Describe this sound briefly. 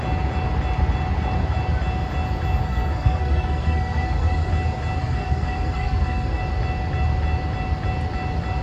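Level-crossing warning bell ringing steadily as the crossing signals flash, over a low distant rumble from the approaching GO train.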